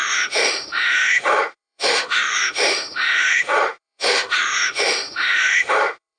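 A bird-like chirping call: a phrase of five or so short, sharp notes, repeated almost identically three times about every two seconds, like a looped recording.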